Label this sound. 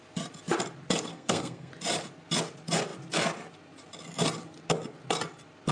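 frost scraping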